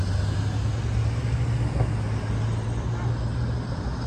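Steady low hum of a motor vehicle running close by, over city traffic noise. There is a single short click about halfway through.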